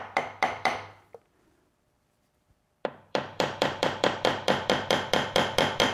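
Rapid tapping on the metal gearbox cover of a DoAll drill press to work that section loose from the gear case. About seven sharp, slightly ringing knocks come first, then a pause of about two seconds, then a longer, faster run of knocks.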